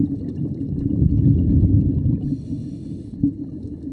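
Scuba diver's exhaled regulator bubbles, heard as a low bubbling rumble recorded underwater, swelling louder about a second in and easing off after two seconds.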